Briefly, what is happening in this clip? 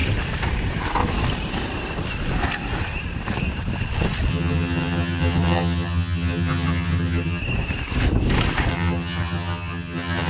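Wind buffeting the camera microphone and the knobby tyres of a Propain Tyee full-suspension mountain bike rolling fast down a dry dirt trail, with clicks and rattles over bumps. A high whir comes and goes throughout.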